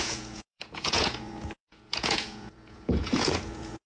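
Bags and boxes of baking ingredients handled and set down on a marble countertop: several short knocks with rustling, each cut off abruptly by a moment of dead silence.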